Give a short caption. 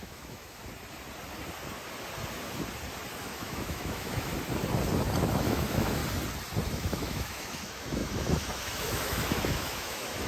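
Surf breaking and washing over rocks and sand, with wind buffeting the microphone.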